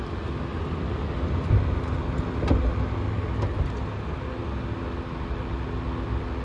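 A steady low mechanical hum with a few short knocks from handling.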